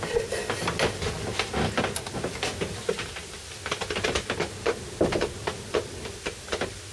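Irregular light clicks and taps, a few a second, of someone handling plugs and switches off camera while checking whether a PCB preheater is plugged in and switched on.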